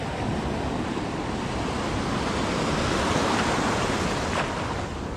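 Shallow beach surf: a breaking wave washes in, its rush swelling to its loudest three to four seconds in, then easing.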